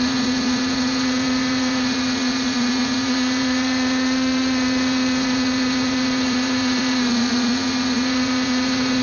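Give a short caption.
FPV aircraft's motor and propeller heard through its onboard camera, a loud steady buzzing drone whose pitch steps slightly up and down with throttle.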